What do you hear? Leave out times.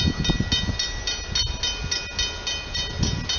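Approaching freight locomotive's multi-chime air horn sounding long, long, short, long: the standard grade-crossing signal.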